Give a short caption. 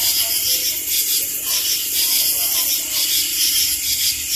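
Night insects chorusing: a dense, high-pitched hiss that pulses unevenly.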